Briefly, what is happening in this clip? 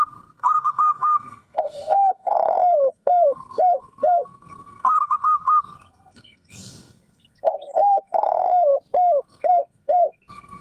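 Zebra doves and spotted doves cooing in turn, as in a bird-lure recording.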